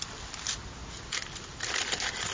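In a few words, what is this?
bag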